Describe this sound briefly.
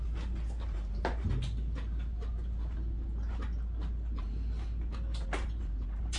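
Two people eating: chewing and mouth sounds with scattered soft clicks of spoons and chopsticks on bowls, over a steady low hum.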